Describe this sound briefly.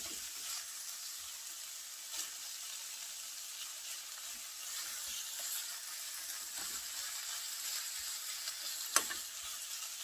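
Ground pork and diced vegetables sizzling steadily in a nonstick frying pan as they are stir-fried.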